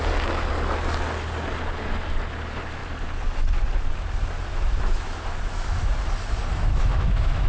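Wind buffeting the microphone, a loud, gusty low rumble that swells twice, over the engine of a van driving slowly away across packed snow.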